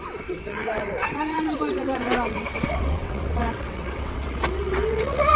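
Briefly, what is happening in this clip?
Indistinct voices of children talking.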